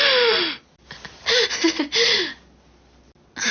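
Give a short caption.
A young woman laughing in short, breathy bursts and gasps, the pitch falling within each burst, with brief pauses between them.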